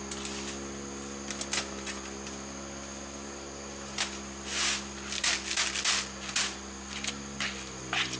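A steady hum of several held tones, with a few sharp taps and clicks in the second half, the loudest a quick run of them about five to six seconds in.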